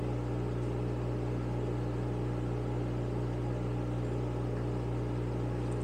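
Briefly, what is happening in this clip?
Steady hum of a running electric shop fan.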